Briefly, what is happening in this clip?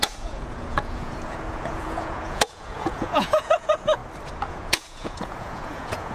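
Stunt scooter rolling over a concrete skatepark: a steady wheel rumble broken by several sharp clacks as the deck and wheels hit edges and land.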